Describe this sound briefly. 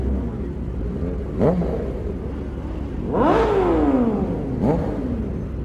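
Inline-four superbike engines idling with a steady low rumble.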